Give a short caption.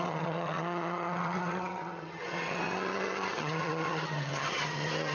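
Rally car engine, a Renault Clio's, revving hard through tight bends on a tarmac stage, its note rising and dropping with gear changes.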